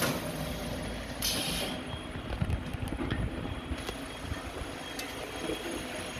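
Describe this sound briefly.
An automatic honey filling and capping machine running with a steady mechanical hum. Short hisses like air being let out come several times.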